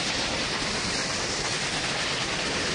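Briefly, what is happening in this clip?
New South Wales 38 class steam locomotive running: a steady rush of steam hiss mixed with rail and wheel noise.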